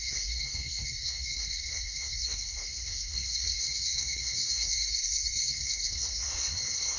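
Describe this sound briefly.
A steady outdoor chorus of insects trilling, several high continuous tones layered together, over a low rumble.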